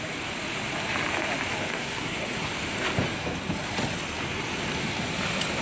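Concrete pump running steadily while wet concrete discharges from its rubber end hose onto the slab formwork, with a few faint knocks.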